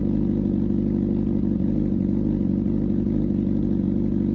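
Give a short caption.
Honda CBR1000RR inline-four engine idling steadily at a fast cold-start idle of about 1,700 rpm through an SC Project CRT carbon slip-on muffler.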